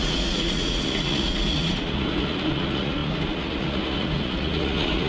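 Metal-cutting band saw running with a steady hum and hiss, its blade feeding down into steel threaded rod to cut off a short length; the higher hiss eases about one and a half seconds in.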